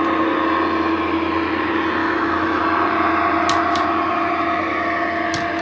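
Dapol OO-gauge Class 68 model locomotive's DCC sound decoder playing a recorded Class 68 diesel engine through the model's EM2 speaker: a steady engine drone as the model runs. Two sharp clicks come about three and a half and five and a half seconds in.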